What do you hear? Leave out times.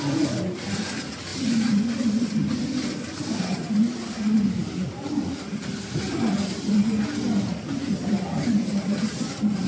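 KSC093A three-system, 18-gauge computerized flat knitting machine running, its carriage shuttling across the needle bed with a mechanical whir and scattered clicks.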